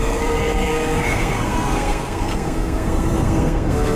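Stock 50cc two-stroke dirt-bike engine running at steady, high revs while riding, its pitch holding level. Wind buffets the helmet camera's microphone.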